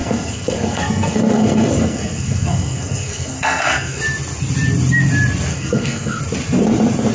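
Ground pork sizzling in a frying pan while a wooden spatula stirs and scrapes through it. There is one loud, sharp clank a little under three and a half seconds in.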